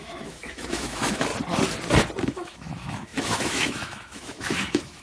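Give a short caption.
Two pugs play-fighting, with dog growls and snorts in irregular bursts and scuffling on the rug.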